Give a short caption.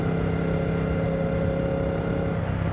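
Triumph Speed Twin 900's parallel-twin engine running at highway cruising speed, with wind and road noise.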